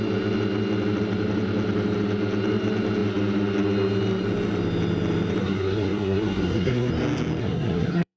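DJI F550 hexacopter's six electric motors and propellers giving a steady, loud hum, heard from the GoPro mounted on the craft in flight; the pitch shifts a little near the end before the sound cuts off abruptly.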